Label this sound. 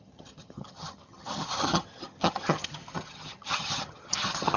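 adhesive tape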